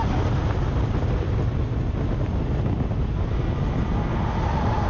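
Car at speed on a race track, heard from a camera mounted low on the outside of the car: a steady, loud rumble of wind and road noise.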